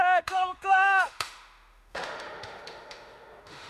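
A soldier yelling loudly in three drawn-out pieces over about a second and a half, then a single gunshot about two seconds in with a long fading tail and a few fainter cracks after it.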